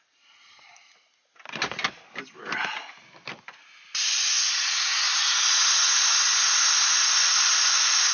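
Compressed air hissing steadily out of a tire through a home-made air-down manifold with a pressure gauge as the tire is deflated. The hiss starts suddenly about three and a half seconds in, after a few clicks and rattles from the brass quick-connect fittings being handled.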